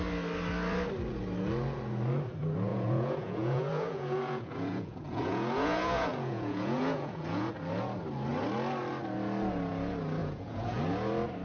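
Tube-chassis rock racing buggy's engine revving hard in repeated rises and falls, about once a second, as it claws up a steep rocky ledge.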